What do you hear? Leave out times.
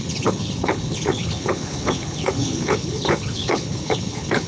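Crickets chirping steadily.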